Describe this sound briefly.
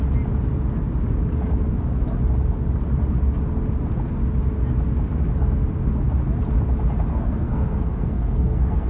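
Cabin noise of an Airbus A350 taxiing: a steady low rumble from its Rolls-Royce Trent XWB engines at low taxi power, with a steady mid-pitched hum running through it, heard from inside the passenger cabin.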